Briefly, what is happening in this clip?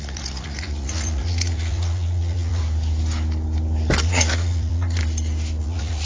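Metal jingling from a walking dog's harness and leash, over a steady low hum.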